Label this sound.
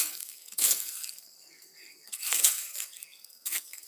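footsteps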